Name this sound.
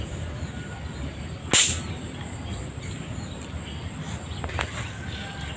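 gun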